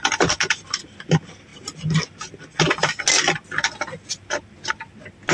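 Irregular light clicks and taps of a computer motherboard being handled as its processor is taken out, with a few louder knocks about three seconds in and near the end.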